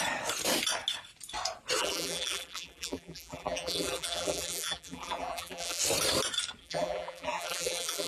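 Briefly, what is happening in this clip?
Close-miked eating: noodles slurped and chewed in quick, irregular bursts, with chopsticks and spoons clicking against the bowls.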